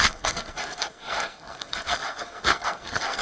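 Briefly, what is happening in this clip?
Scraping and rustling handling noise: mesh fabric rubbing against the camera and its microphone in irregular bursts.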